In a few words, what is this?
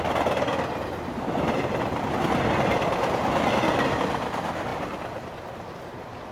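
train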